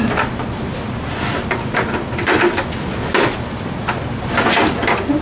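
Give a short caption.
Scattered knocks and clatters of a small plastic bucket as a dog's paws step in and bump it.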